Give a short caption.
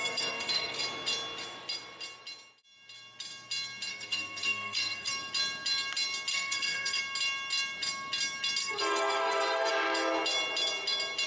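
Passenger train rolling out on the rails, its wheel noise fading as it pulls away.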